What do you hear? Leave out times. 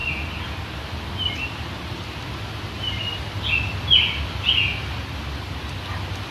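Birdsong.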